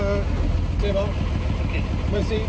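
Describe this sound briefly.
Truck engine idling, heard from inside the cab.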